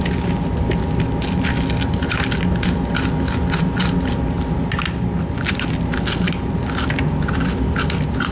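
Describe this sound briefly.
A spoon scraping and scooping the seeds and stringy pulp out of a raw acorn squash half: a run of irregular crunchy scrapes and clicks.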